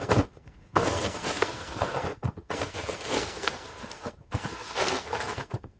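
Snow shovel pushing and scraping snow along a driveway, heard faintly as several strokes about a second long each, with short pauses between them.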